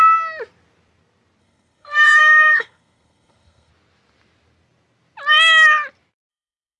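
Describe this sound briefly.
Domestic cat meowing.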